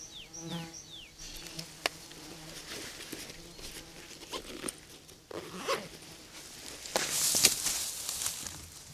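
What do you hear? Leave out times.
Insects buzzing close to a trail camera's microphone.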